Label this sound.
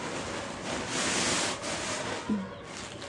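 bag rustling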